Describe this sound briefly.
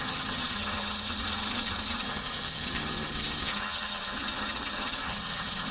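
MIG welding arc on thick steel plate, fed with 0.8 mm SG2 steel wire from a synergic MIG welder.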